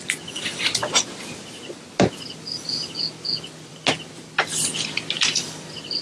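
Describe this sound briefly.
Crickets chirping in short, evenly pulsed trills at two different pitches.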